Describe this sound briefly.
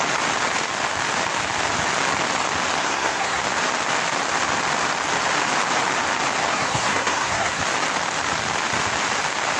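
Steady rain falling on waterlogged grass and standing water in a flooded field, an even hiss with no change in strength.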